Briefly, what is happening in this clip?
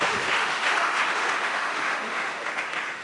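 Audience applauding.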